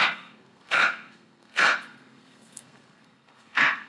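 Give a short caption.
Knife slicing ripe plantains into rounds, each cut ending in a sharp knock on the cutting board.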